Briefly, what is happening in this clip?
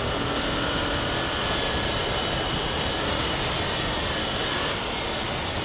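A car engine running hard on a race track, its note rising in pitch several times as it accelerates, under heavy wind and road noise.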